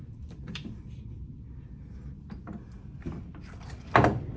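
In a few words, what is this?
thunk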